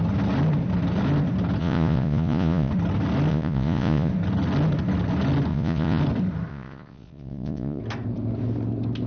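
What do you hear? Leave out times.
Supercharged, alcohol-burning fuel-injected drag boat engine running hard at speed.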